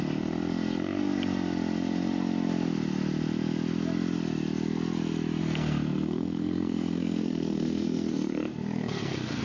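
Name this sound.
minibike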